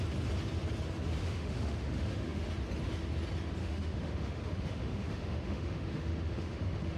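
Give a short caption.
Freight cars of a long manifest train rolling past: a steady low rumble with wheels clacking over the rail joints.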